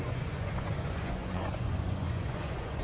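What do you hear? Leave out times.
Four-wheel-drive truck's engine running steadily as it drives through shallow river water, over a constant rush of water and wind noise.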